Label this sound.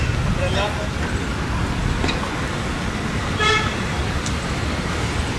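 traffic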